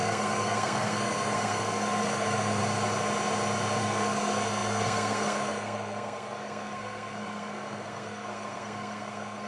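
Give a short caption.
Bridgeport vertical milling machine running with a steady hum.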